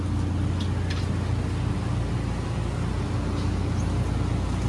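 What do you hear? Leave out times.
Steady low rumble and hum of a train, heard from inside a passenger coach of the SL Gunma Yokokawa.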